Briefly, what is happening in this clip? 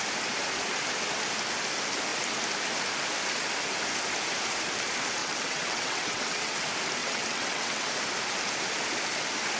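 Flowing stream running steadily, with a few faint clicks of a wooden spoon against a steel bowl.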